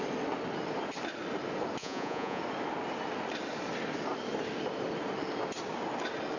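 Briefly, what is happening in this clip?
Veneer composer (core veneer jointer) and surrounding plywood-mill machinery running.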